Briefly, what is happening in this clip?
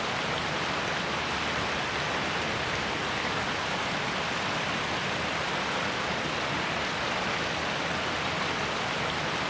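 Steady, even rushing of a stream's flowing water.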